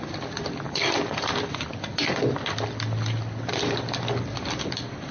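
Metal spatula clacking and scraping against a wok while mussels and pechay are stirred, in irregular sharp clacks a second or so apart.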